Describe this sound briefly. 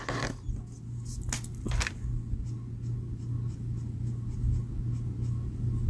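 Felt nib of a Spectrum Noir Illustrator alcohol marker scratching across cardstock in short colouring strokes.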